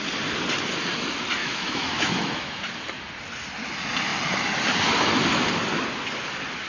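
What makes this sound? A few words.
sea waves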